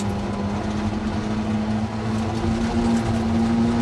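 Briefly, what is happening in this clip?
Ford Anglia rally car's four-cylinder engine running hard, heard from inside the cabin while driving fast on a gravel road.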